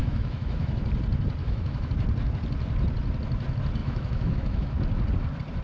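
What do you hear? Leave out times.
Boat engine running steadily under way, a low rumble.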